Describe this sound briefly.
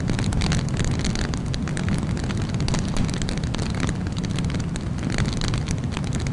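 Wood fire burning: stacked logs crackling, with frequent sharp snaps over a steady low rush of flame.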